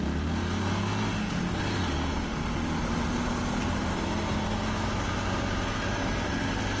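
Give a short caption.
Motorcycle engine running under way through city traffic.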